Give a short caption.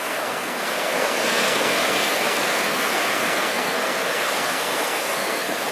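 Small sea waves breaking and washing up a sandy beach.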